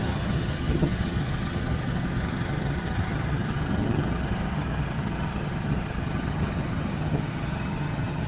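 Gas-powered pressure washer running steadily: a small engine rumbling under the hiss of the water spray.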